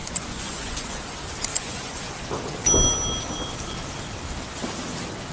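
Heavy rain falling steadily, with a low rumble beneath it. About halfway through there is a sudden knock with a short ringing tone that fades within a second.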